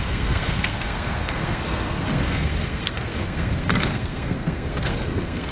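Wind buffeting the microphone over the wash of surf, with a few light clicks of pipi shells being handled and dropped into a plastic bucket.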